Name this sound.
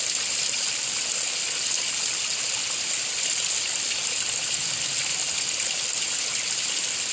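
waterfall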